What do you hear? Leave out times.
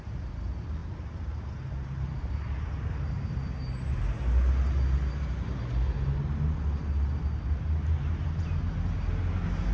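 City street traffic.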